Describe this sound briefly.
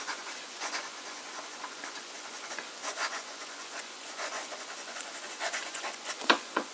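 Montblanc 344 fountain pen's fine nib writing on notebook paper: a faint, intermittent scratching of handwriting strokes.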